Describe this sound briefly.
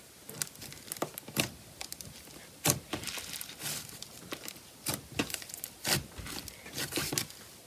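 Stiff clay slime being stretched, folded and squeezed by hand, giving clusters of soft crackles and small pops.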